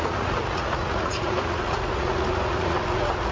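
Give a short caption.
Fordson County crawler bulldozer's engine running steadily as the machine tracks across the field.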